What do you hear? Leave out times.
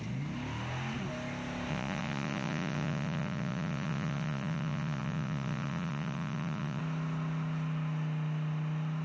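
2004 Dodge Ram SRT-10's 8.3-litre V10 held at high revs in a burnout, the rear tyres spinning on the pavement.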